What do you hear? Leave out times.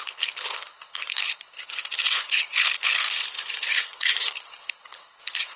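Knife blade scraping across bars of dry soap, shaving off flakes and powder: a series of crisp scraping strokes with short pauses between, and small crackles as bits of soap break away.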